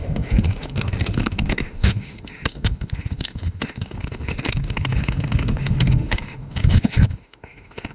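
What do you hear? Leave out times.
Small metallic clicks, taps and scrapes from a Holley 94 carburetor being handled on a workbench while its top cover screws are set with a screwdriver, with dull knocks of the carb body being moved.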